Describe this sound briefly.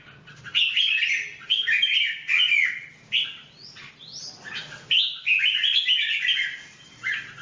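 Red-whiskered bulbuls singing.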